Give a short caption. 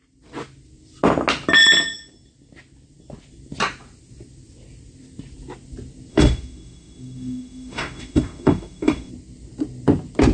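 Hammer blows on a homemade iron bar held against a car door hinge, knocking the hinge over to widen the gap between the doors.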